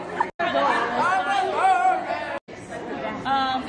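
Voices talking over the chatter of a party crowd in a large room, cut off twice by brief moments of silence.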